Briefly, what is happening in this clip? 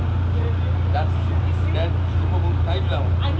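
Indistinct voices talking over a loud, steady low hum that does not change.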